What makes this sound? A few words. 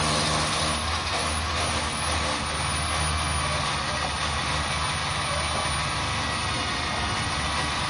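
power tool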